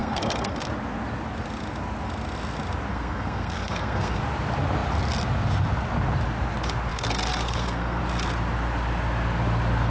Poznan, Umoltowo, Bronislawa road - elastic fence
a fence made of a thigh, plastic netting squeaking and creaking in the wind.